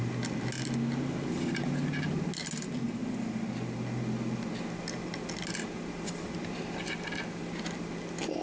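Small plastic Lego pieces clicking and tapping as they are handled and pressed onto studs, a few scattered clicks over a steady low hum.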